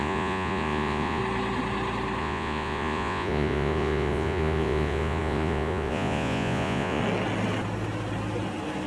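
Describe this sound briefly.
Heavy diesel truck engine running at low revs as the tractor unit reverses slowly with its low-bed semitrailer. The engine note changes abruptly a few times.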